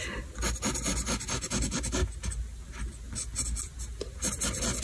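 Graphite pencil scratching on lined notebook paper in many quick, faint hatching strokes.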